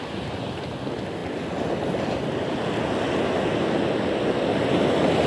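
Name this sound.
ocean waves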